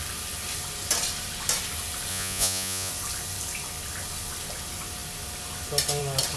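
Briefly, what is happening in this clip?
Chicken, liver and vegetables sizzling steadily in hot oil in a pan as they are stir-fried, with irregular sharp clicks and scrapes of a slotted metal spatula against the pan as it tosses them.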